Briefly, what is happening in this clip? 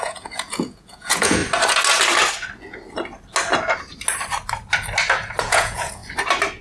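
Clicks, rattles and scrapes of plastic and chrome headlight parts being handled and pulled apart by hand.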